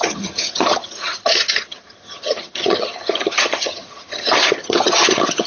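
White cardboard mailer box being opened by hand: its flaps and paper scraping and tearing in irregular short bursts.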